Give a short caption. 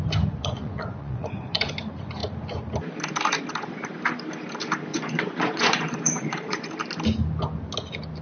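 A wrench on the rear axle and chain adjuster bolts of an electric dirt bike being worked loose: a run of irregular light metallic clicks and ticks.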